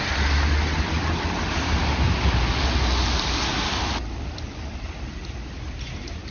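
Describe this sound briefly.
Road traffic on a wet street: tyres hissing on wet asphalt over a low engine rumble.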